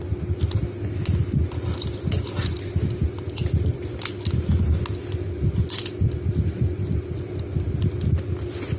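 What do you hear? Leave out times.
Master dial combination padlock being handled and its dial turned, giving scattered small metallic clicks and rattles amid low bumps of fingers against the lock, over a steady hum.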